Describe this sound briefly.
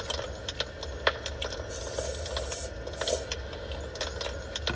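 Recorded wood fire crackling: irregular pops and snaps over a steady low hum.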